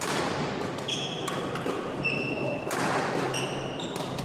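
Badminton rackets striking the shuttlecock: sharp cracks just after the start, about a second in and about three seconds in, echoing round the hall. Short rubber-soled shoe squeaks on the wooden court come between the hits.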